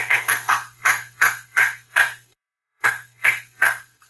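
A quick, irregular run of about a dozen short, sharp clicks, with a pause of nearly a second in the middle. A faint low hum comes and goes with them.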